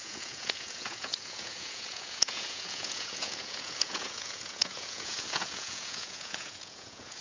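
Pork belly sizzling on a wire grate over a charcoal grill: a steady frying hiss with a few sharp clicks and pops, easing a little near the end.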